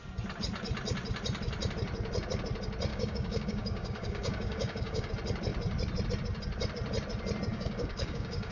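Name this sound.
tractor engine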